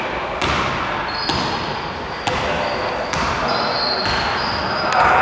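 Basketball dribbled on a gym floor, about one bounce a second, with short high squeaks of sneakers on the court and a large hall's echo.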